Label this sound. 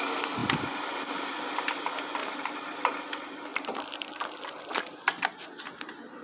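clicks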